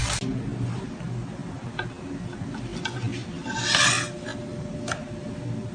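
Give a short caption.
Yufka börek frying in an oiled cast-iron pan over a gas flame: a steady soft sizzle with a low burner hum, as a silicone spatula works around its edge.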